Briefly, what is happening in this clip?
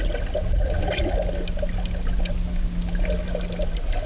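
Underwater sound heard through a camera's waterproof housing: a muffled, steady low rumble of moving water with scattered faint clicks.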